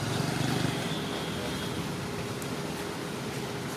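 Steady outdoor background noise, a low rumble with a hiss over it, swelling slightly in the first second, with a faint thin high tone in the first two seconds.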